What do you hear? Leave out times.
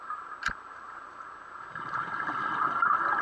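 Scuba diver breathing through a regulator underwater.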